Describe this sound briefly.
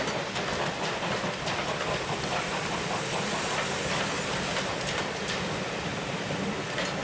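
Ivatt Class 2MT 2-6-2 tank steam locomotive No. 41312 working a passenger train past.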